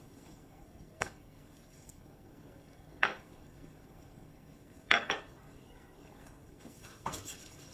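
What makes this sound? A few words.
kitchenware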